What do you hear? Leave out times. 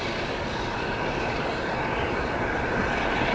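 1917 Baldwin 2-8-0 steam locomotive pulling passenger coaches as it approaches, its running noise growing louder.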